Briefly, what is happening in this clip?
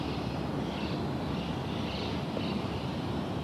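Wild birds chirping and calling among the trees, many short faint calls scattered throughout.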